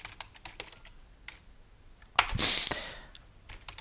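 Computer keyboard typing: a run of quick key clicks, with a short, louder burst of noise about two seconds in.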